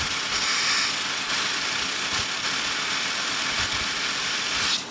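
Compressed air hissing from a blow-gun nozzle aimed at a marine generator engine's turbocharger compressor wheel, spinning the wheel. The hiss cuts off suddenly about four and a half seconds in, leaving a quieter background.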